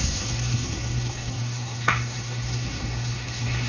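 Raw beef and lamb landing in hot oil and onions in a kazan with a sharp hit, then sizzling steadily as the meat starts to sear. A metal skimmer stirring it gives a short scrape against the pot about two seconds in.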